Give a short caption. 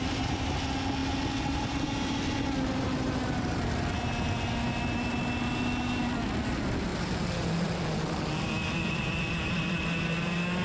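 Single-speed IAME KA100 two-stroke kart engine at racing speed, heard onboard over wind and tyre noise.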